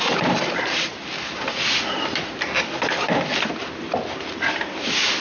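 Irregular knocks, clunks and scraping as a 2002 Polaris XC 500's rear suspension skid is worked by hand into its rubber track, the skid rails and idler wheels bumping and rubbing against the track lugs.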